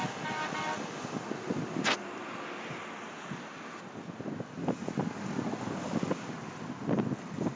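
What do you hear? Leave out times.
Road traffic passing on a multi-lane road.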